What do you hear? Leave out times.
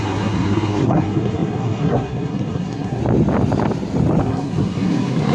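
Steady highway traffic passing close: cars, motorcycles, trucks and buses.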